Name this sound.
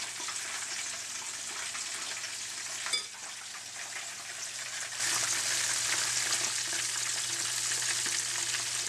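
frying oil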